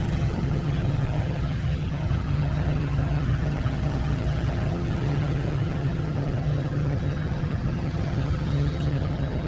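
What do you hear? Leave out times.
Steady engine and road noise from a vehicle travelling along a busy road, a continuous low rumble without a break.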